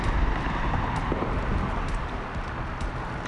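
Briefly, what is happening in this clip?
Wind buffeting the microphone: a steady, loud, fluttering rumble with a haze of outdoor noise, and a few faint clicks scattered through it.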